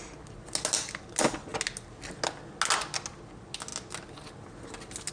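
Protective plastic film crinkling and crackling as it is peeled off a Galaxy Fold phone, a run of irregular sharp clicks and rustles.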